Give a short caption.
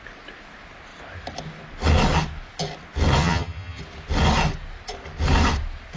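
Chainsaw file rasping across the chrome-plated cutter of a saw chain as it is sharpened by hand.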